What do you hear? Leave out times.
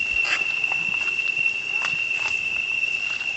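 Steady high-pitched insect drone.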